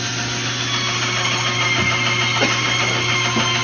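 Stationary woodworking saw running with a steady hum and a high whine as wood is fed through it.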